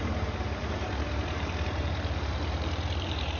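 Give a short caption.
Riverboat engine running steadily and loud, with a fast low throb under a wide hiss.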